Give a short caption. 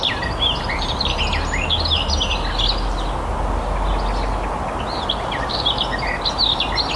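Garden songbirds singing and chirping in quick clusters of short notes, with brief lulls, over a steady low background rumble.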